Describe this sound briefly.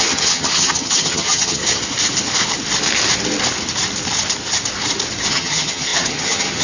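A horse trotting on dirt arena footing.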